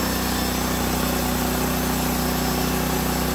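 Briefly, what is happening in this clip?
Woodland Mills HM130 band sawmill running steadily on its Kohler petrol engine, the band blade cutting through a log.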